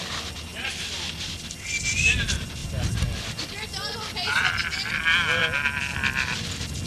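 An animal bleating: a short call about one and a half seconds in, then a long, wavering bleat about halfway through.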